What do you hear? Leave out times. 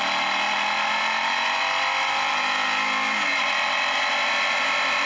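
Suzuki Gladius's V-twin engine running under way on a ride, its pitch rising and falling with throttle and gear changes.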